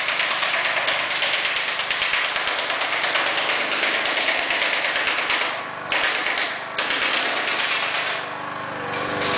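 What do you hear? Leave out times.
Air compressor running steadily to feed a pneumatic stapler's air hose.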